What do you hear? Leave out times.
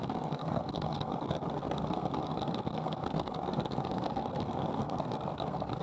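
Metal lathe running steadily at speed, its chuck spinning while a small valve part is turned, with a steady whine throughout.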